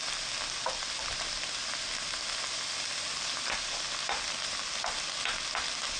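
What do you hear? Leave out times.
Shrimp, onion and vegetables sizzling in a nonstick wok, stirred with a wooden spoon. A steady hiss with scattered sharp clicks as the spoon knocks the pan.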